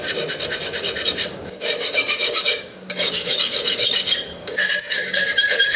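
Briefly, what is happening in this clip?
Rusty steel being abraded in a bench vise.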